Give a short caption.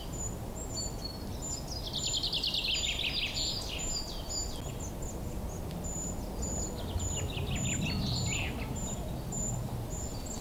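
Outdoor nature ambience: high, short chirps repeating steadily, with two flurries of rapid descending calls, over a low steady background rumble.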